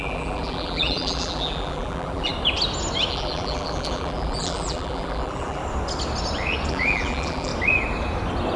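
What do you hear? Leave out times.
Birds calling and chirping, short whistled notes and quick falling chirps, over a steady background hiss.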